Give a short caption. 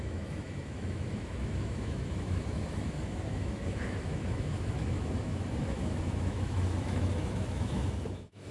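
Gym exercise machine running.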